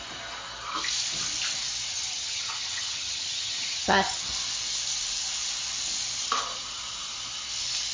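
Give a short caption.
Bathroom sink faucet running steadily, its stream splashing into a plastic yogurt cup held under it and into the basin. A few short sounds stand out over the steady rush.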